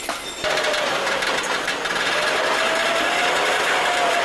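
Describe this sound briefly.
A small engine running with a fast mechanical rattle.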